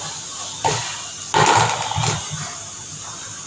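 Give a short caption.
Kitchen sounds at a gas stove with a steel kadai of oil heating.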